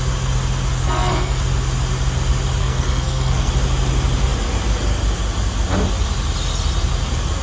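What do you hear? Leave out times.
Komatsu PC210-6 demolition excavator's diesel engine running as the hydraulics lift the long boom and crusher attachment, with a steadier hum under load in two long stretches.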